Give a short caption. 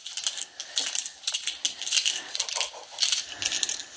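ASMR trigger sounds from a video played through a handheld game console's small speaker: close-miked crackling, tapping and rustling at the microphone, with sharper clicks scattered throughout.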